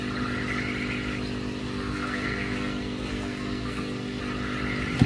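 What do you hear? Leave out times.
Plastic bags crinkling in irregular spells as they are handled and lifted out of the tank, over a steady low mechanical hum.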